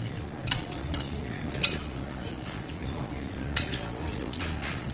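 Thin metal chopsticks clinking against a small white bowl while stirring and lifting kalguksu noodles: a handful of short, separate clinks spread over the few seconds.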